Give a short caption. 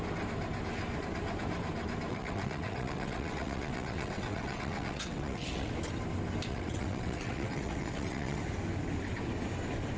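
Heavy metalworking machinery running steadily and loudly, with a few short metallic clicks and knocks.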